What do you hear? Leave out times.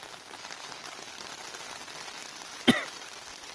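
Steady rain falling on water and leaves, an even hiss.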